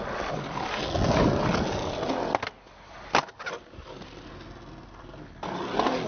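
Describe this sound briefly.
Skateboard wheels rolling on concrete, broken by repeated sharp clacks of the board popping and landing and the scrape of the board sliding on concrete ledges.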